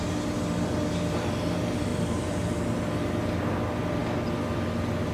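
Tug diesel engines running steadily: a low drone with a few constant hum tones above it.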